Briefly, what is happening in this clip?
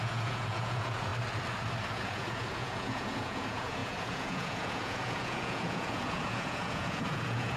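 00 gauge model train running on the layout.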